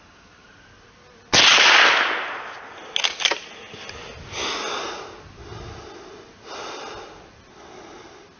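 A single shot from an FN Browning Trombone .22 LR pump-action rifle about one and a half seconds in, with a long echoing tail. About two seconds later come two quick sharp clicks as the pump slide is worked back and forward to eject the case and chamber the next round.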